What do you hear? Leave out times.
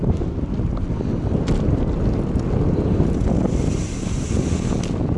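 Wind buffeting the microphone of a camera on a moving bicycle: a steady, loud, low rumble with a few faint knocks from the ride over brick paving.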